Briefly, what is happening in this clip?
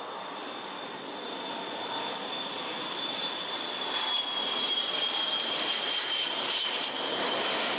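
Boeing 727-200 freighter's three JT8D turbofan engines passing low overhead on final approach.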